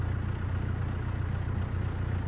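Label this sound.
engine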